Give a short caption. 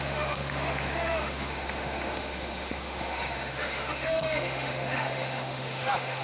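Distant shouts and calls of players across an open soccer field, over a steady low mechanical hum. A few sharp knocks stand out.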